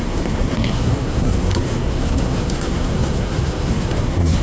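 Handling noise as a clear plastic dust-shoe plate is held and fitted up against a CNC router's spindle: a few light clicks and taps, then a soft knock near the end.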